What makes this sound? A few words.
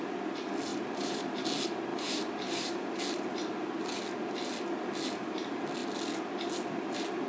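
razor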